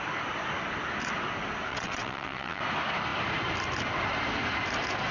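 Boeing 777 airliner on final approach with gear down, its twin jet engines and airframe making a steady rushing roar that grows louder about halfway through as it passes closer. Short high ticks come in pairs now and then.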